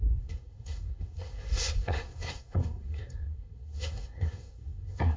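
Sticky dough being kneaded by hand on a wooden chopping board: irregular dull thumps as the dough is pressed and dropped onto the board, with the soft rub and squish of hands working it.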